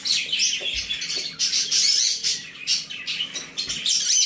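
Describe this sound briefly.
Caged cockatiels chirping and squawking almost without pause.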